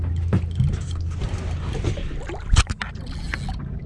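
Boat engine running steadily under wind and water noise, with scattered knocks and one sharp thud near three seconds in.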